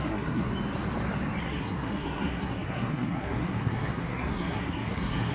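Woodland ambience: a steady low background noise with a few faint, short bird chirps scattered through it.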